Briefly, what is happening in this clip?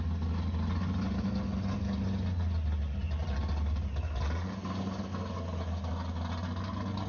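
Supercharged 8.2-litre (502 cubic-inch) big-block V8 of a 1970 Chevrolet Corvette C3 running at low speed with a deep, uneven beat. Its pitch rises and falls gently a few times as the car pulls away slowly.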